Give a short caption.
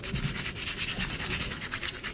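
Toothbrush scrubbing quickly back and forth over a cow's teeth with toothpaste: a fast, even run of scratchy brushing strokes.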